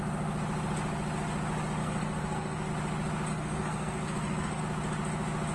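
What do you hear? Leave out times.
Motorised corn sheller running at a steady speed: the stationary engine and the threshing machine it drives make a constant, unchanging mechanical drone.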